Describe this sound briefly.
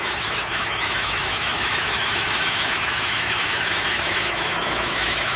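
Steady hiss of a high-pressure water jet spraying into the finned aluminium coil of a window-type air conditioner, rinsing soap foam and dirt out of the fins.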